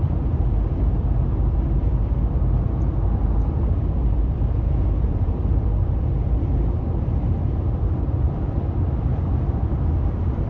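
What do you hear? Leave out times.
Car in motion: steady low rumble of engine and road noise heard from inside the moving car.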